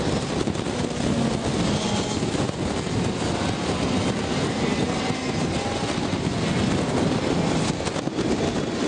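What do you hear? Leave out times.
Racing kart engines running on a circuit during qualifying laps, a steady loud engine noise that rises and falls a little as the karts pass.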